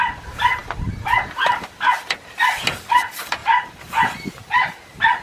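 A dog barking over and over in a steady rhythm, about two to three barks a second. There is a single sharp knock right at the start.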